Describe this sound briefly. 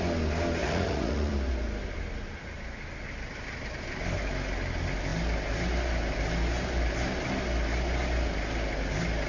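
Toyota Hilux SR5 diesel engines revving and idling in turn.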